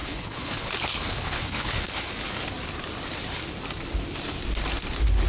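Leaves and thin branches rustling as leafy foliage is grabbed and pulled by hand, with a few sharp twig cracks and a low rumble near the end.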